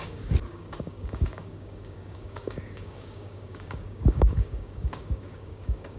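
Scissors snipping through a pigeon's wing feathers: a scatter of short, sharp snips, among low thumps of the bird and hands being handled, the loudest thump a little past halfway.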